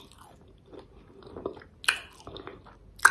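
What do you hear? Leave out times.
Chewing and biting on spicy fried chicken feet.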